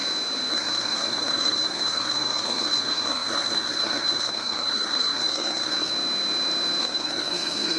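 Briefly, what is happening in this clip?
Fermat WRF 130 CNC horizontal boring mill rigid-tapping an M36x4 thread with through-spindle coolant: a loud, steady machine noise and coolant spray hiss, with a constant high whine.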